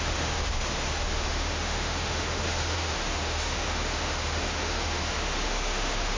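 Steady, even hiss with a low rumble beneath it, and a few faint clicks near the end.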